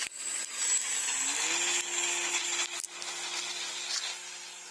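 RC model plane's motor and propeller running at full throttle for takeoff, a steady high whine whose pitch rises about one and a half seconds in. It then grows fainter from about four seconds in as the plane climbs away.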